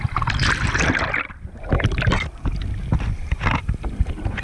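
Seawater splashing and sloshing around a waterproof action camera held at the surface by a swimmer, in irregular surges, turning muffled as the camera dips under the water.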